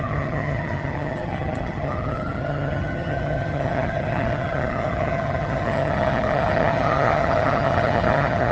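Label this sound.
siren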